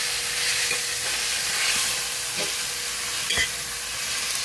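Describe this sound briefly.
Steak sizzling as it sears in hot butter in a pan, with a few sharp clicks and scrapes of a utensil against the pan as the meat is moved around.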